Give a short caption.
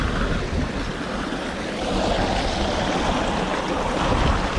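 Strong wind buffeting the microphone.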